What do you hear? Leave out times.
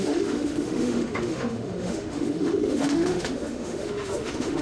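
Many domestic pigeons cooing at once in a small loft, their low coos overlapping without a break.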